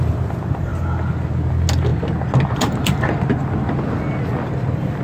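Strong wind rumbling on the microphone in a snowstorm, with a scattering of light clicks and knocks from about one and a half seconds in.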